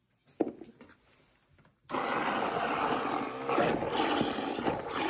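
Half-horsepower garbage disposal starts suddenly about one and a half seconds in, after a single knock, and runs with a loud, steady grinding noise as apple pieces are pushed into its blades with a wooden plunger to crush them for cider.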